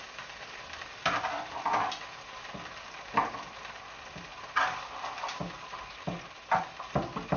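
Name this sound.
kitchen tongs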